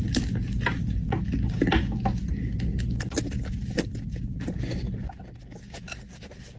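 Close-up eating sounds: wet, crackly biting and chewing of a sauce-soaked wrap, with scattered sharp clicks, over a steady low hum that stops about four and a half seconds in.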